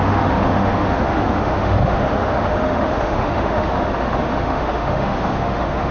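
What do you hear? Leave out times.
Volvo D13 12.8-litre inline-six diesel of a semi truck running steadily.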